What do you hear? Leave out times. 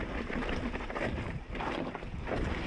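Mountain bike riding down a rocky, loose trail: tyres crunching and skittering over rock and dirt, with frequent sharp clacks and rattles from the bike, over a low rumble of wind buffeting the microphone.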